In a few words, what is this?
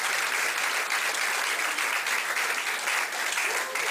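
applause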